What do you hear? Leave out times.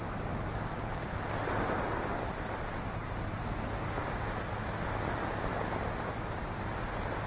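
Single-engine light aircraft in cruise: a steady engine and propeller drone with a constant low hum, under a loud rush of wind over the camera microphone that swells now and then.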